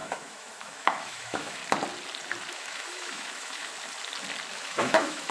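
Chopped garlic and chilies frying in hot oil in a wok with a steady sizzle, as metal tongs stir them and clack against the pan a few times, loudest near the end.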